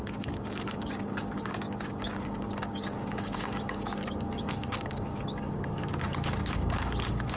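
Baby chicks pecking at crumble feed in a plastic tray: a rapid, irregular patter of sharp clicks, with short high peeps from the chicks in between. A steady low hum runs underneath, and a low rumble swells in about three quarters of the way through.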